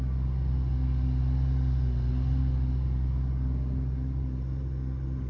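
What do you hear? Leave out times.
The Yanmar three-cylinder diesel of a CFG Industry STE35SR mini excavator running steadily as the machine travels on its rubber tracks and swings.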